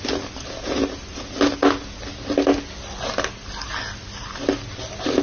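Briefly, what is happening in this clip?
Close-miked biting and chewing of baked clay.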